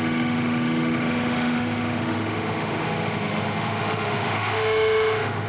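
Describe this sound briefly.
Grindcore band playing live: heavily distorted electric guitar and bass over drums and cymbals, loud and dense, with sustained, droning guitar notes.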